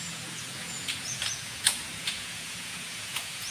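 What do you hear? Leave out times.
Outdoor ambience.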